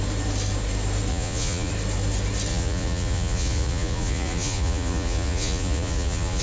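Coloured pencil scratching on paper in short shading strokes, about one a second, over a steady low hum.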